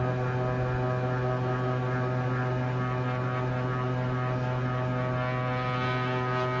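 A steady low hum with many steady tones stacked above it. About four and a half seconds in, faint scratching of a pencil tracing along the edge of a steel pan on end-grain wood.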